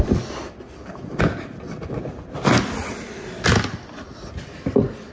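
Cardboard packaging being handled: the box flaps and the printed insert scrape and knock in about five short, separate bursts.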